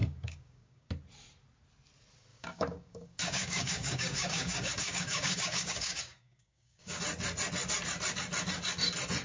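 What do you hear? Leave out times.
Hand work on a rusty billhook.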